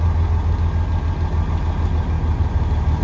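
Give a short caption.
Semi truck's diesel engine running with a steady low drone, heard from inside the cab while the truck is being driven.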